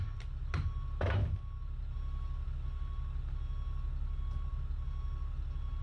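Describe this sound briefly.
Engine idling with a steady low rumble under a vehicle's reversing alarm, which beeps on and off.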